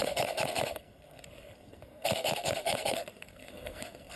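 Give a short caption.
Airsoft electric rifle fired on full auto from the shooter's position: a rapid clicking rattle from the gearbox and BBs leaving the barrel.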